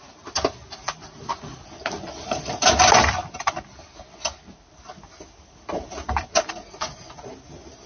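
Kittens' claws scratching and clicking on wood: scattered light ticks and scrapes, with one louder scratching scrape about three seconds in.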